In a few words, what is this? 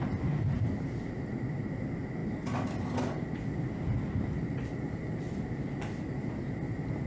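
boiling pot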